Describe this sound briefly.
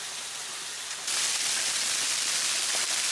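Steady rushing splash of a thin waterfall pouring off a rock ledge onto the stones below.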